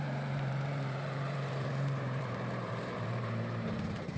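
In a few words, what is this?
truck engine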